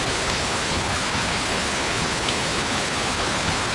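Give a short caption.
Steady rain falling, an even hiss with scattered sharper drop ticks.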